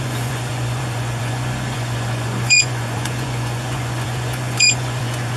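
Three short, high beeps from the 3D printer's touchscreen, sounding as on-screen buttons are pressed. The first comes nearly three seconds in, and the last two come close together near the end.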